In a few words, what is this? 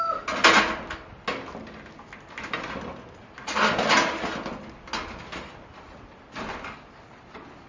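rooster, knocking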